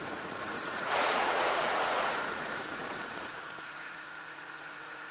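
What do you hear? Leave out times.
Microlight trike in flight: the engine's steady drone under heavy wind rush on the microphone.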